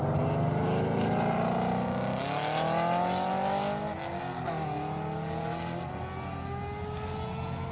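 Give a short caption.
C6 Corvette's LS3 V8 with aftermarket heads and cam at full throttle, its pitch climbing through several gear changes as it approaches.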